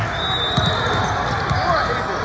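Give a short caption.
Indoor basketball game sounds: the ball bouncing on a hardwood court, many short sneaker squeaks, and players and spectators calling out, all over the ring of a large hall.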